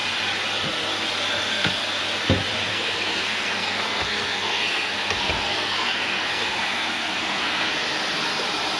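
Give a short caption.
Taski Vento 8 commercial vacuum cleaner running steadily as its floor tool is pushed over a hard floor, with a few brief knocks.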